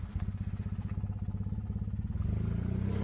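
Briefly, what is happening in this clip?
ATV engine running with a low, even throb.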